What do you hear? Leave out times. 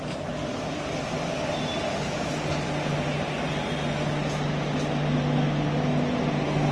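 Humsafar Express coaches rolling in behind a WAP-4E electric locomotive, wheels rumbling on the rails, with a few brief high wheel squeals.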